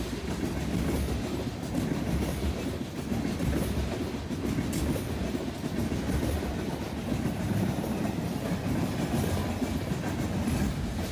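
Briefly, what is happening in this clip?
A freight train's tank cars and loaded flatcars rolling past close by: a steady, loud rumble of steel wheels on rail with continual clickety-clack as the wheels cross the track joints.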